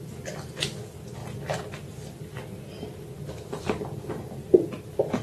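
Hands squeezing and rubbing thick lather from Dove bar soap, giving faint, irregular wet squelches and pops, with a few sharper ones near the end, over a low steady hum.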